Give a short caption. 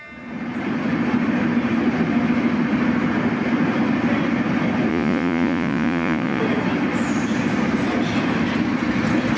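Moscow Metro train at a platform, its equipment running with a steady loud hum.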